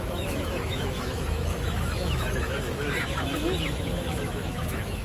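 Caged chickens clucking over a steady background of crowd chatter and market noise.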